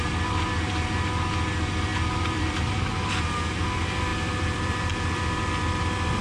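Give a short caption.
Truck-mounted concrete boom pump running steadily.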